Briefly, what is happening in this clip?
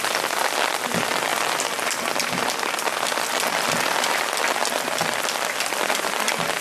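Steady heavy rain, with many irregular sharp drop hits pattering on an umbrella held over the microphone.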